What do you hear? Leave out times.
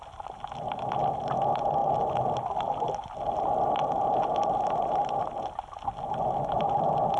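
A snorkeler breathing in and out through the snorkel, picked up close by a camera mounted on the snorkel.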